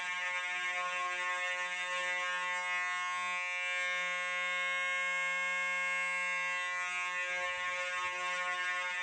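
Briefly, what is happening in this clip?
Simplex 4903 electromechanical fire alarm horns sounding continuously, a loud, steady blare with no pulsing: the continuous general-alarm signal from the fire alarm panel.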